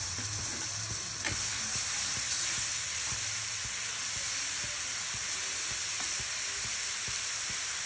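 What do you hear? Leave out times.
A spoonful of garlic paste dropped into hot oil with whole spices in a kadhai.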